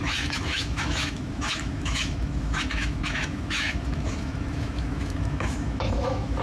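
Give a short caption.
A utensil scraping and clicking against a stainless steel mixing bowl while flour is stirred and mixed into a dough as water is added, in quick irregular strokes with bursts of faster scraping.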